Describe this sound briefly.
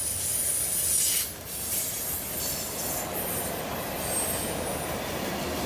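Freight cars (tank cars and boxcars) rolling past at close range: a steady rumble of steel wheels on rail, with thin, high-pitched wheel squeal coming and going as the cars take the curve.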